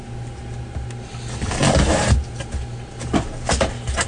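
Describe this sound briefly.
Cardboard shipping case being opened and handled by hand: scattered scrapes and knocks of cardboard.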